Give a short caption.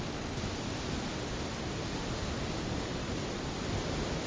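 Flooded creek in spate: muddy floodwater rushing and churning over rapids in one steady wash of water noise.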